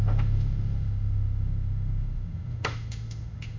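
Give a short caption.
Hands handling a small battery monitor and its adhesive strips: scattered clicks and crinkles.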